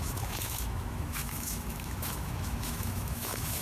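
Footsteps crunching on dry leaf litter and gravel at an uneven pace, with a louder crunch near the end.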